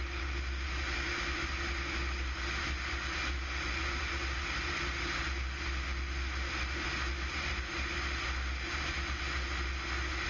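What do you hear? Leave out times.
Light aircraft in level flight: a steady, loud drone of engine and rushing air that does not change.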